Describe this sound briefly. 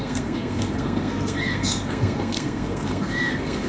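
Fingers mixing rice on a steel plate and chewing, with soft wet clicks.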